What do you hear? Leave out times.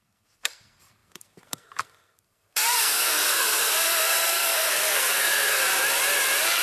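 AEG 58V brushless cordless chainsaw (ACS58B200, 16-inch bar) cutting through logs, its motor pitch wavering up and down as the chain loads and frees in the wood.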